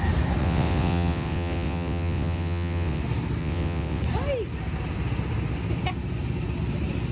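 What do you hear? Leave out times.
Go-kart engine running with a steady low hum, the kart moving around a track.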